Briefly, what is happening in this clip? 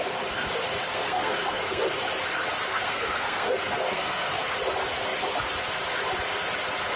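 PET bottle grinder running with a steady hiss and whine, and scattered crackles as plastic bottles are fed in and chopped by its blades.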